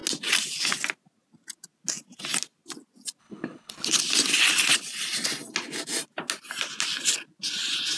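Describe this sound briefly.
A sheet of origami paper handled and folded by hand: crisp rustles and crackles in short bursts with pauses, as the paper is folded over, slid on the table and its creases pressed flat.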